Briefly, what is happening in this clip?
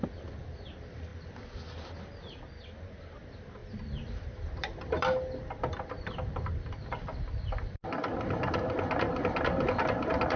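Hand work on a walking tractor's engine.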